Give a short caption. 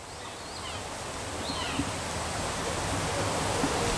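Woodland ambience.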